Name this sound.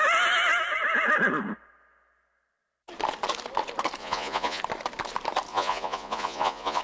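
horse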